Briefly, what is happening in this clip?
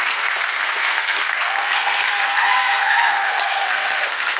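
Audience applauding steadily.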